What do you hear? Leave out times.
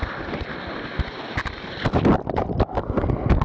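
Rushing whitewater of a river rapid under the raft, with splashing and irregular sharp knocks and bumps against the handheld camera.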